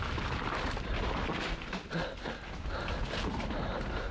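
Mountain bike descending a rough, muddy dirt trail: tyres rolling over dirt and roots, the bike rattling and knocking over bumps, and wind rumbling on the helmet or body camera's microphone.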